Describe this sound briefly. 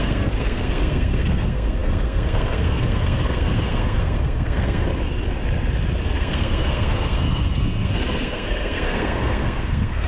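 Mountain bike riding fast down a dirt downhill trail: wind buffeting the microphone, tyres rolling over dirt, and the bike rattling and knocking over bumps.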